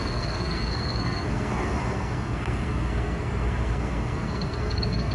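A high-pitched, rapid frog-like trill that stops about a second in and starts again near the end, over a steady low rumble and hiss of background noise.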